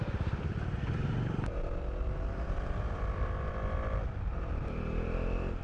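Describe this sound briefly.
Motorcycle engine running while riding at speed, with a heavy steady rumble.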